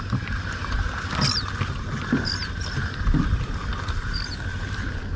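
Fishing boat at sea with its engine running steadily: a constant hum over a low rumble, with scattered knocks and a few faint high squeaks.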